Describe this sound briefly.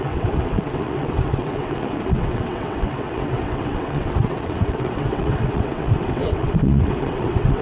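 Graphite pencil scratching on sketchbook paper in irregular shading strokes, with the paper shifting as the sketchbook is turned.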